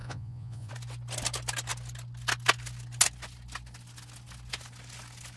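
Irregular light clicks and rustles of a small battery-management circuit board and its plastic parts being handled, over a steady low hum.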